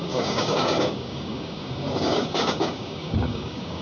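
Rustling, scraping and knocking close to the table microphones as one man gets up from the seat and another sits down in front of them, with a low thump a little over three seconds in.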